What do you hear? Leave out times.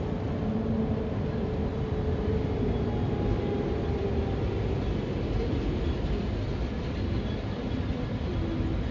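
ČS8 electric locomotive and its passenger train rolling slowly past as it departs, with a steady rumble of wheels on rails.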